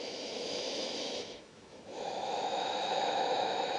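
A woman's slow audible breathing into a close microphone: one long breath fades out about one and a half seconds in, and after a short pause a second long breath starts about two seconds in.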